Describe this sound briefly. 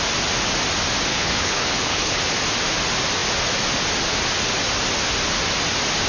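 Loud, steady static hiss like white noise, unchanging throughout, with no engine rhythm or other sound showing through.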